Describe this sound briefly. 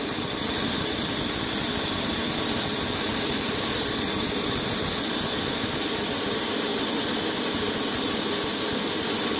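AMT Pegasus 280 model turbojet engine running with a loud rush and a high whine.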